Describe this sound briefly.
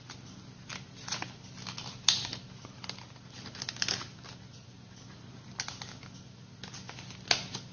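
A square of origami paper being folded and creased by hand.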